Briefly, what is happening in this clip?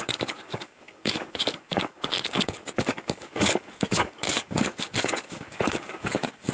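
Footsteps on a leaf- and twig-strewn dirt forest trail, crackling and scraping irregularly.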